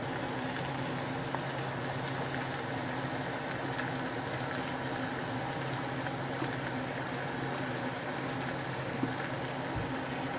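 Steady hiss of pots cooking on a stovetop, with a low hum underneath.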